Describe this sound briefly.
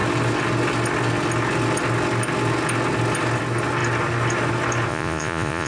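1952 South Bend 10K lathe running with a fly cutter spinning in its four-jaw chuck, gouging a curved radius into an aluminium bar.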